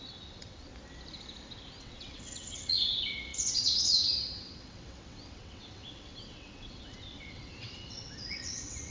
Lasne, Belgique - In the woods
Recording of the birds in the woods. The bird is a European Robin.